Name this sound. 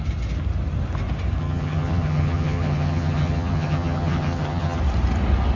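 freight train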